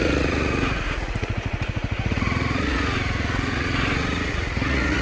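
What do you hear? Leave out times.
Honda CRF250L's single-cylinder four-stroke engine running as the dual-sport bike is ridden along a dirt trail.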